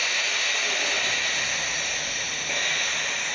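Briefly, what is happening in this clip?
Compressed air hissing steadily from the pneumatic mould of a three-station ball vulcanizing and marking press, the air being let out of the mould.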